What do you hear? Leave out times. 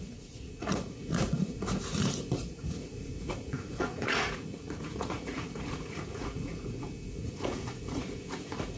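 Plastic wipe containers being handled on a countertop: scattered sharp clicks and knocks as lids are closed and tubs are moved and set down.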